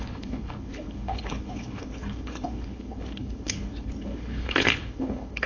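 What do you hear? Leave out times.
Close-miked eating.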